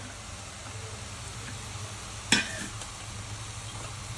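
Chopped okra sizzling in hot oil in a pan as it is stirred in with a spoon, with one sharp clank about two and a half seconds in.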